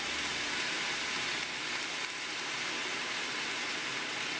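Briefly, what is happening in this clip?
Sugar-and-soy-sauce seasoning sizzling on contact with a hot frying pan of fried tofu (atsuage) and green peppers, a steady hiss as the sauce bubbles and reduces.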